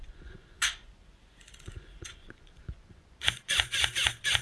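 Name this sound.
airsoft gun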